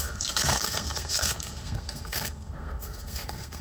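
A trading card pack wrapper being torn open and crinkled, a few short crackles in the first couple of seconds, then fainter rustling of the cards.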